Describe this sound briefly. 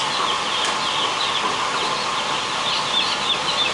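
A large flock of day-old chicks peeping continuously: a dense chatter of short, high, falling cheeps, over a steady hum.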